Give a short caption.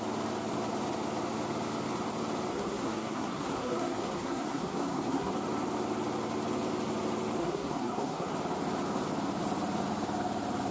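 Mobile rice-milling machine running steadily, its engine driving the mill as rice is milled.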